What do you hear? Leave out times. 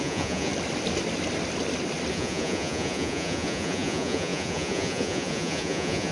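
Small rocky stream rushing steadily over a shallow riffle, an even, unbroken flowing-water noise.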